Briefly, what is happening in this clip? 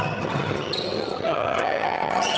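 A basketball being dribbled on a hardwood gym floor during a game, with repeated sharp bounces amid players and spectators calling out.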